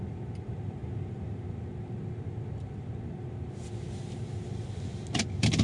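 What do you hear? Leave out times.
Car engine idling, heard from inside the cabin as a steady low rumble with a faint hum.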